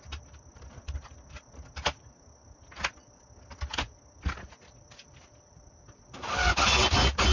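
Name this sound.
power drill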